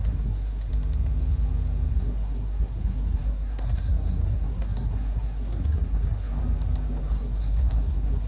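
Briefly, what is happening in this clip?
Scattered light clicks at an irregular pace over a steady low electrical hum.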